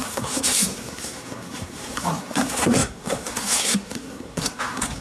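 Books being handled in a cardboard box: paperbacks sliding against each other and the cardboard, with soft knocks and rustling, the loudest knock about two and a half seconds in.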